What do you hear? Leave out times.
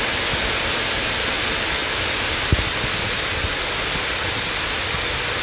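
Model freight train running on a floor layout: a steady whirring hiss of the locomotive motors and wheels rolling on the track.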